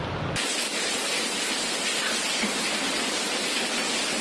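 Heavy rain pouring, a steady hiss of water; about half a second in it cuts abruptly to a louder, brighter hiss.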